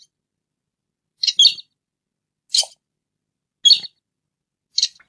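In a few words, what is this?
rail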